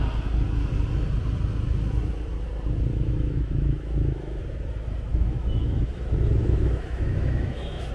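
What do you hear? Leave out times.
Street traffic heard from a moving motorbike: a steady low rumble of engines and road.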